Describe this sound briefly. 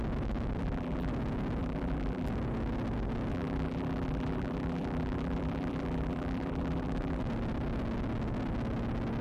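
PZL-104 Wilga light aircraft's engine and propeller running at high power under the load of towing a glider, a loud steady drone heard from inside the cockpit.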